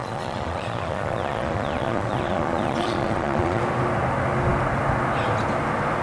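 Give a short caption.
Pickup truck approaching along a paved road, its engine and tyre noise growing gradually louder, with a steady low hum.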